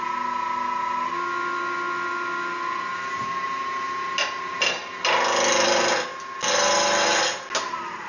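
Wood lathe running with a steady motor whine that steps up in pitch as it comes up to speed. A roughing gouge cuts into the spinning square hard-maple blank, rounding it, in two loud stretches of about a second each, after a couple of light ticks. Near the end the whine falls in pitch as the lathe slows down.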